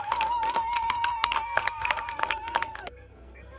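Sideline spectators clapping rapidly while one person holds a long, high cheer for a shot on goal, both stopping about three seconds in; faint crowd chatter follows.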